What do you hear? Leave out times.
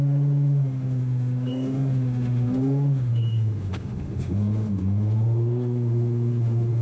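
Volkswagen Golf GTI's four-cylinder engine, heard from inside the cabin, driven hard: the revs climb and drop over and over as it accelerates, shifts gear and lifts off.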